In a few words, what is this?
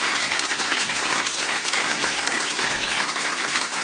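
applause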